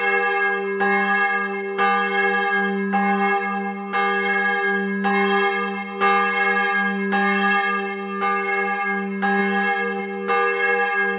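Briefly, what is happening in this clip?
Swinging church bell ringing close up in its timber bell chamber.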